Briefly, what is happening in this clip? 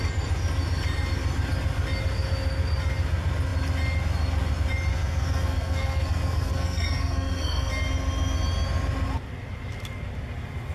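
Amtrak passenger train behind a GE Genesis diesel locomotive passing at speed.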